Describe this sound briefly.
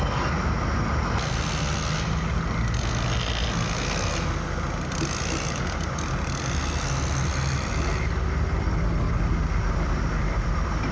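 AM General M998 Humvee's V8 diesel running as it drives, a steady heavy rumble with road noise.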